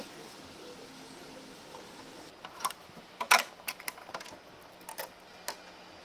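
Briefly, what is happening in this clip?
Irregular small clicks and taps of 3D-printed plastic parts being popped off and handled on a flexible steel print sheet.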